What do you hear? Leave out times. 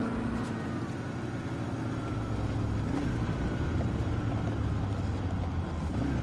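Motor scooter passing close.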